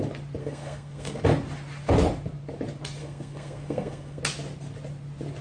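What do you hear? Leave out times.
Scattered thuds and slaps of feet stamping and shuffling on foam training mats and of bodies and arms striking during martial arts locks and takedowns.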